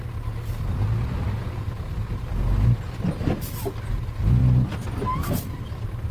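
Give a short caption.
Diesel engine of heavy earthmoving machinery running steadily.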